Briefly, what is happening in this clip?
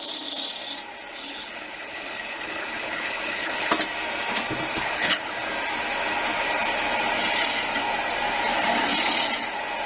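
Small 370-watt wood lathe running while a scraper made from a drill bit cuts into the spinning wooden bowl blank. The scraping of the tool on the wood is continuous and rasping over the motor's steady hum, with a few sharp knocks.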